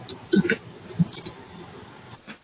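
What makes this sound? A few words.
computer click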